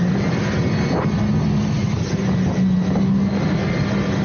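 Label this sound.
jet ski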